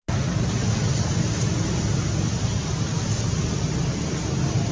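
Steady low rumbling outdoor background noise with a hiss over it, cut off completely for a split second at the very start.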